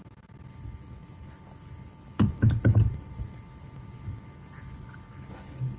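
A quick cluster of about four sharp clicks or knocks around two and a half seconds in, over a faint steady hiss and hum.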